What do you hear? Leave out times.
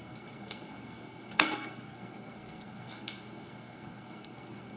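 Plastic wrapping on a block of Parmesan being cut open with a knife and peeled off by hand.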